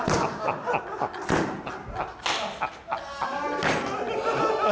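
A man laughing hard, with several sharp thumps about a second apart, like hands slapping a table.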